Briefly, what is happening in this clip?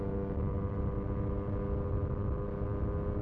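Motorcycle engine running under way.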